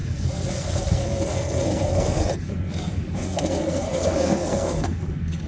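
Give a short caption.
Small ultralight spinning reel being cranked to bring a fish up through an ice hole.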